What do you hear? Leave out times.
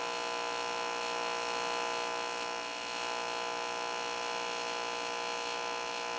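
AC TIG welding arc on aluminium, a steady electric buzz.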